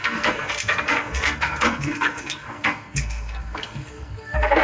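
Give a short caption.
Bamboo skewer sticks clattering and knocking as they pass through a bamboo-skewer shaving machine's rollers: irregular sharp clicks over a faint steady hum.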